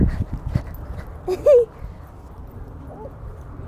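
A dog lets out one short, high yelp about one and a half seconds in, after a second of rustling and crunching from paws and feet on wood-chip mulch.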